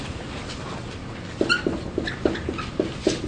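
Dry-erase marker squeaking and tapping on a whiteboard as words are written, a run of short strokes about four a second starting about one and a half seconds in.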